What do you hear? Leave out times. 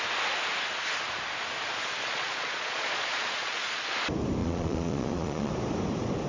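Surf washing up the beach, with wind on the microphone.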